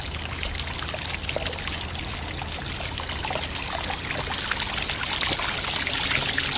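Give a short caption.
Water pouring and trickling steadily, with a few light knocks.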